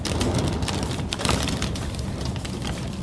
koeln, rain in cullis - koeln, heavy rain at window
heavy rain during a thunderstorm.
recorded june 22nd, 2008.
project: "hasenbrot - a private sound diary"